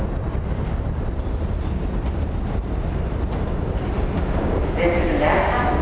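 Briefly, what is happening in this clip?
Subway train running with a steady low rumble.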